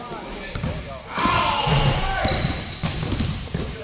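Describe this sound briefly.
Several basketballs bouncing irregularly on a hardwood gym floor, mixed with children's voices.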